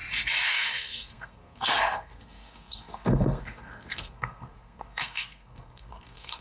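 Handling of a chilled two-litre plastic cola bottle: a loud fizzing hiss about half a second in, a shorter burst soon after and a dull thump, then small wet clicks as the cola is sipped straight from the bottle.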